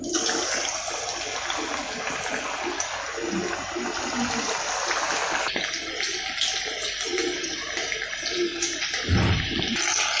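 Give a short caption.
Marinated chicken pieces sizzling as they deep-fry in hot oil in a kadai.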